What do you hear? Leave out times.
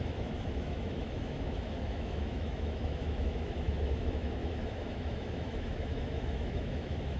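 Steady low rumble of idling vehicle engines and road traffic.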